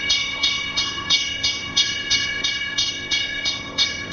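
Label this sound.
crossing bell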